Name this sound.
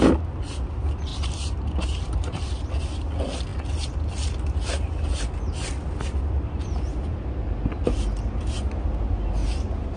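broom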